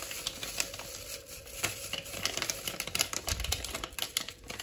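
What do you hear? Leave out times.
Paper sachet rustling as chocolate sauce powder is poured into a pot of milk.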